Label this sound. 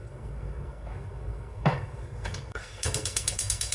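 gas stove igniter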